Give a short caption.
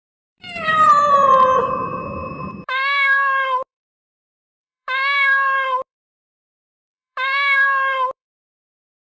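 Domestic cat meowing, six calls with silence between them: two longer meows.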